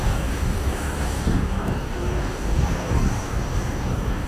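Outdoor street ambience: a steady low rumble of passing traffic and wind on the microphone, with faint voices of passers-by.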